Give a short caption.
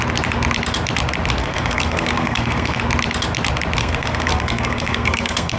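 Computer keyboard typing.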